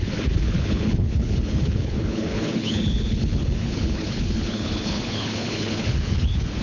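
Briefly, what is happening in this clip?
Sikorsky VH-3 Sea King helicopter (Marine One) lifting off and flying away.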